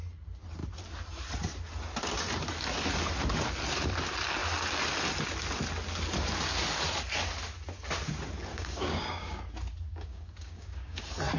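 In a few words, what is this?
plastic wrap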